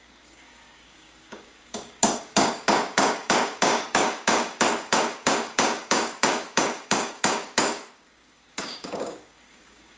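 A steel hammer tapping a punch set against an aluminium 33mm Mikuni carburetor body: about eighteen sharp, even strikes at roughly three a second, driving a part out of the carb. Near the end, a short clatter as the hammer is laid down on the bench.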